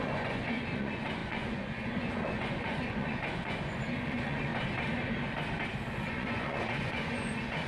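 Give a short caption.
Indian Railways diesel locomotive passing close at speed.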